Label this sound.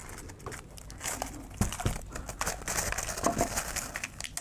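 crushed ice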